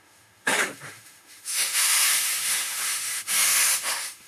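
Javan stink badger scratching and digging in loose soil: two stretches of scratchy, rustling scraping, the first about a second and a half long and the second shorter, with a brief sound just before them.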